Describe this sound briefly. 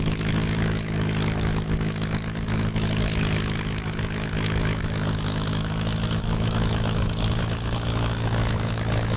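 Rolls-Royce Merlin V12 of a Hispano HA-1112-M1L Buchón running at low power as the fighter taxis, its propeller turning.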